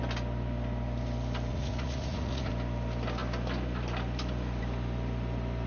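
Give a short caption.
Hitachi mini excavator's diesel engine running steadily under load, with a hydraulic whine that comes and goes as the bucket and thumb work.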